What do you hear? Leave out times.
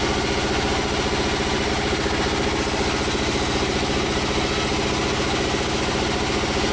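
Engine-driven band sawmill running steadily while a balsa log is fed through its vertical blade: a rapid, even engine pulse under a constant hiss of cutting.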